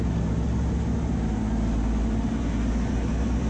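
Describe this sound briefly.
Caterpillar 950F wheel loader's diesel engine working, its pitch rising and falling as it is revved.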